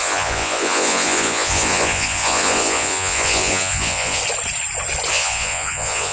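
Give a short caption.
Shallow river water splashing and running as someone wades across the riverbed: a steady rush with irregular splashes.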